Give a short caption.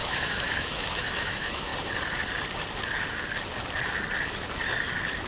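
Spinning reel being cranked to wind line back in.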